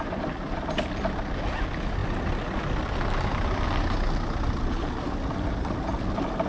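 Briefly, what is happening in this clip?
Motorcycle engine running steadily at low speed on a gravel road, with tyre noise and scattered small clicks from the loose surface.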